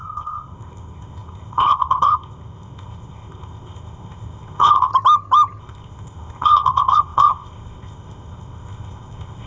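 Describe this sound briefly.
Zebra dove (perkutut) cooing.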